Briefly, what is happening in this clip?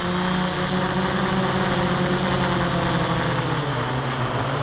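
DJI Phantom quadcopter's motors and propellers humming, their pitch rising and falling as the flight controller adjusts motor speed.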